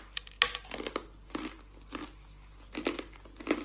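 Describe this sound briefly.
A block of frosty white ice being bitten and chewed.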